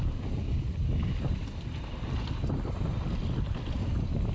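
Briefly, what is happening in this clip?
Wind buffeting a GoPro's microphone while riding a mountain bike fast along a dirt trail. A constant low rumble is mixed with tyre noise and many small knocks and rattles from the bike over the rough ground.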